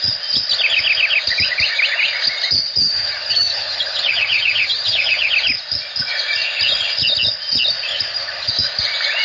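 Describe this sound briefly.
Tropical rainforest chorus: a steady high-pitched insect drone.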